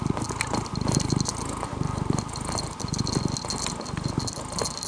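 Domestic cat purring close to the microphone, a low rumble rising and falling in uneven waves, with light clicking over it.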